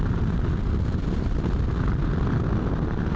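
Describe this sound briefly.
Motorcycle riding at speed: a Kawasaki Versys 650 parallel-twin running steadily under loud wind buffeting on the helmet microphone.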